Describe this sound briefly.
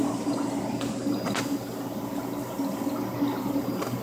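Aquarium filtration running: a steady wash of circulating water over a constant low pump hum.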